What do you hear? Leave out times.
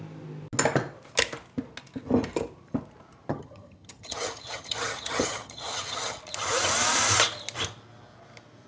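Cordless drill with a long bit running in short bursts, driving the screws that close the housing of a rewound electric motor.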